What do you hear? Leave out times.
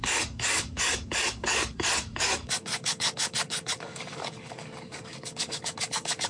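Stiff-bristled suede brush scrubbed back and forth over suede leather in quick, scratchy strokes.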